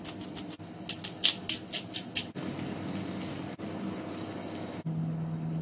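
Spice shaker shaken over a pot of chopped onions and green peppers: quick, sharp rattling shakes, about four or five a second, for a couple of seconds. After that comes a steady soft hiss, and a low hum starts near the end.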